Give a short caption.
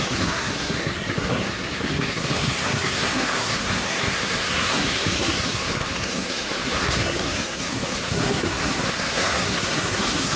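Ocean surf breaking and washing up a sandy beach, a steady hiss that swells louder a few times as waves come in, with wind buffeting the microphone.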